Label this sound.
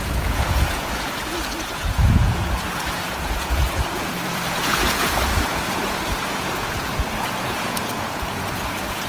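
waves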